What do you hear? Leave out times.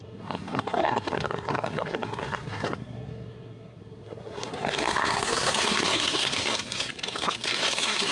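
A car tyre crushing crunchy food.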